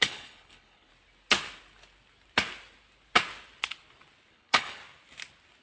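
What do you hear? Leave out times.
Chopping wood with the axe of a multifunctional shovel, cutting through a fallen alder trunk about 6 cm thick.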